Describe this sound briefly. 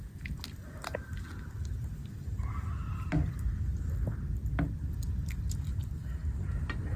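A pan of water at a rolling boil with a steady low rumble, while a metal slotted spoon skims foam off beef brains cooking in it, clinking and scraping against the pan now and then.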